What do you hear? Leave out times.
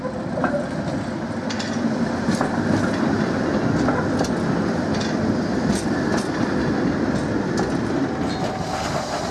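Trams rolling through a tram junction, steel wheels clicking and clattering over the points and rail crossings, with brief squealing tones from the wheels.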